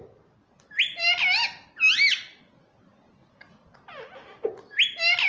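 Indian ringneck parakeet calling: a quick run of short chirping notes followed by a loud rising-then-falling whistle. The phrase comes about half a second in and starts again near the end.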